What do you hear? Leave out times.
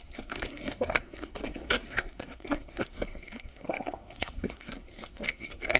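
A person biting and chewing cheese and jalapeño pizza close to the microphone: a steady run of crust crunches and mouth sounds.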